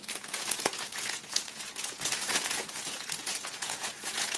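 Clear plastic film bag crinkling and rustling as hands pull items out of it, with irregular crackles and a sharper tick about a second in.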